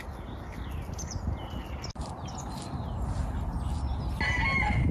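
Small birds chirping, then a chicken gives one short, loud call about four and a half seconds in.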